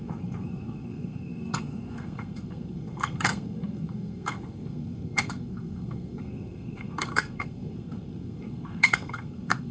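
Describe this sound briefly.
Scattered small clicks and light taps from a First Gear 1/34 scale toy garbage truck and its toy dumpster being handled and moved about, over a steady low hum.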